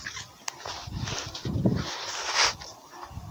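Hands and tools working around a truck engine's compressor belt pulleys: scattered clicks and knocks with rustling, and a short hiss a little past one and a half seconds in.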